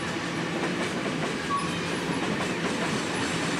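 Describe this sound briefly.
A long train of grain hopper wagons rolling past, its wheels clattering over the rails with steady rapid clicking.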